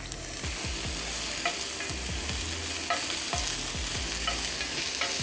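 Diced onion and bell pepper sizzling in hot olive oil in an enameled casserole pan, a steady frying hiss, while a spoon stirs them with a few short scrapes and clicks against the pan.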